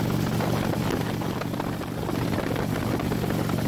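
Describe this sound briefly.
Motorcycle engine holding a steady cruise at highway speed, with wind rushing over the microphone.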